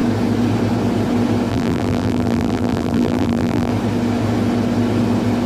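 Steady low mechanical hum with an even hiss, like a running fan or motor, with no distinct strokes or clicks.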